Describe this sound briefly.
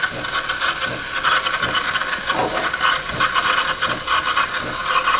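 Breville Barista Touch steam wand automatically frothing milk in a stainless steel pitcher: a crackling, sputtering hiss as air is drawn into the milk, settling into a smoother hiss with a steady tone as the milk heats.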